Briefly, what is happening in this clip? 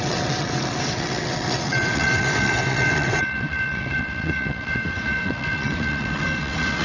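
Freight trains passing. First a loaded coal train rumbles by at a distance.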